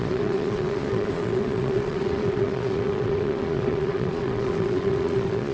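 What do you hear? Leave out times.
A steady machine hum, one constant tone held over an even rushing noise, with a couple of faint brief clicks.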